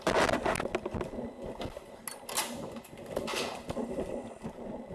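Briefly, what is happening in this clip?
A body-worn camera rubbing and knocking against the wearer's uniform as he walks, with scraping and irregular knocks from footsteps and handled gear.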